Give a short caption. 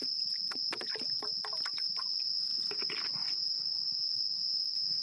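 A steady, high-pitched trill from a chorus of insects, unbroken throughout, with scattered small clicks and knocks of handling.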